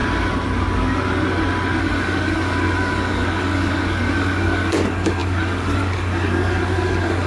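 Robit V7S Pro robot vacuum running as it drives across carpet on its way back to its charging dock: a steady hum with a thin high whine, broken by two sharp clicks about four and a half seconds in.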